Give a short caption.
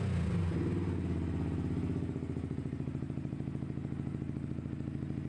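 Yamaha R15's single-cylinder four-stroke engine, just started, running through an Akrapovic aftermarket exhaust.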